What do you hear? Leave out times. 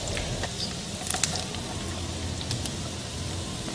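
Fish-topped bread slices shallow-frying in hot oil in a pan: a steady sizzle, with scattered sharp clicks as a metal fork turns the slices against the pan.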